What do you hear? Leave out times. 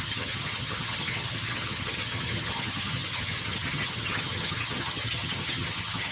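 Hot oil sizzling steadily as three sattu-stuffed litti deep-fry in a kadhai, with scattered small crackles.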